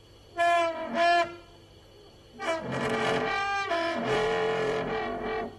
Mladinska, Maribor, Slovenia - late night creaky lullaby for cricket/23
cricket is quieter this year ... night walker outside, fridge inside